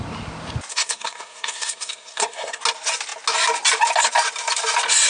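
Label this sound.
plywood sheet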